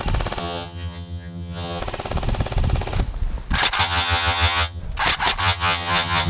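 Airsoft AK electric gun fitted with a Guarder electric blowback kit firing on full auto: four long bursts of rapid, evenly spaced shots with short pauses between, the last running on past the end.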